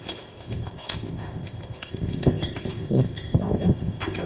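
Metal spoons and chopsticks clinking and scraping against ceramic plates and bowls as several people eat, in scattered short clicks.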